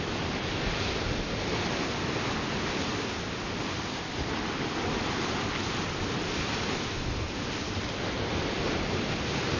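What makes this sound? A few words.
sea waves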